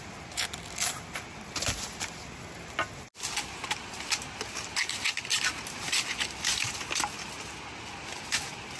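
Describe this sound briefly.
Irregular sharp snaps and cracks of plant stems or wood being broken or cut by hand, sometimes several in quick succession.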